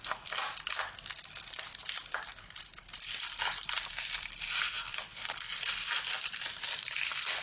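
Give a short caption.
Paper washi tape being peeled and unrolled from its roll, a dense irregular crackle of small ticks.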